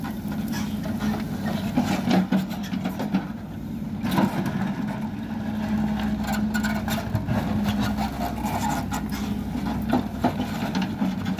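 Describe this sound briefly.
Hidromek HMK backhoe loader's diesel engine running under load as the backhoe digs a trench in stony ground.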